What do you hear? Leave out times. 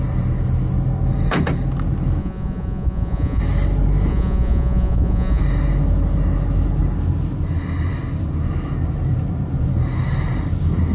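Car cabin noise while driving slowly: a steady low rumble of the engine and tyres.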